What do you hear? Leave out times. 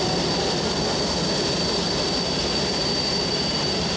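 Boeing 787 Dreamliner's Rolls-Royce Trent 1000 turbofans running at taxi power: a steady, loud rush of jet noise with a continuous high-pitched whine.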